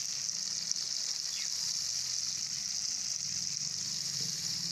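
Tiny fish sizzling steadily in hot oil in a wok while being mixed by hand.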